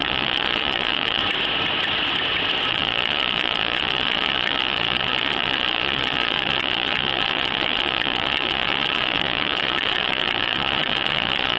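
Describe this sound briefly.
PCMC napkin-folding machine running steadily at production speed: a loud, even machine din with a bright hiss on top, unchanging throughout.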